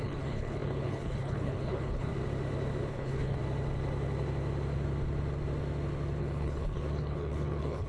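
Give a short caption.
Touring motorcycle's engine running at a steady road speed, with wind and road noise, heard from the rider's seat.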